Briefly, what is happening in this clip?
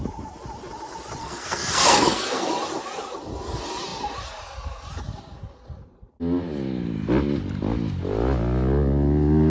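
A 250 dirt bike engine revving up and down.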